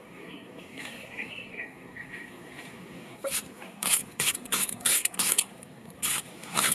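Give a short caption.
Red onion being cut on a boti, the upright curved blade fixed to a wooden base.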